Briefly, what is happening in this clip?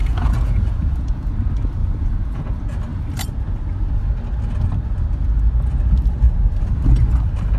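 A Jeep driving slowly over a rocky dirt trail, heard from inside the cab: a steady low rumble of engine and tyres, with scattered clicks and rattles as it jolts over the rocks.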